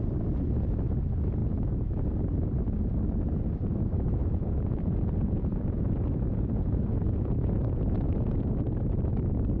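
Wind buffeting the microphone at the open window of a moving vehicle, over the steady rumble of the vehicle driving on a gravel track, with faint crackles from stones under the tyres.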